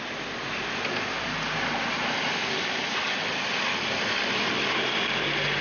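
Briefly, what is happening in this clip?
Heavy rain falling during a thunderstorm: a steady hiss of rain on surfaces.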